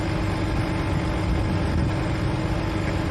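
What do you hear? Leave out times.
A vehicle engine idling steadily, an even low hum.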